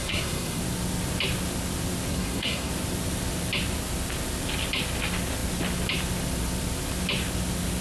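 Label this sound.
clock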